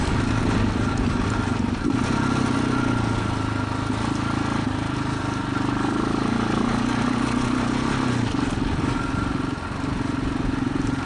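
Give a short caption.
Adventure motorcycle's engine running at riding speed on a gravel dirt road.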